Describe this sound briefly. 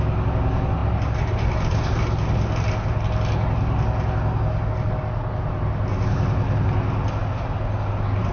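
Cabin noise of a city bus running, heard from inside: a steady low engine drone with a faint whine above it and now and then a light rattle or click.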